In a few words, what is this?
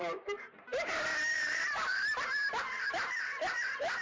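laughter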